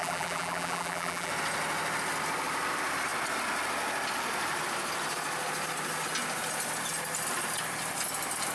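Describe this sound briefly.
Mercedes-Benz Unimog diesel engine running steadily while pulling a rotary hay tedder. It fades gradually as the machine moves away.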